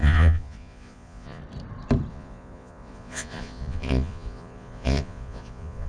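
Razor blade scraper scraping old rubbery caulk off the joint of a fiberglass sailboat hull, in about four short, separate strokes with small knocks of the blade.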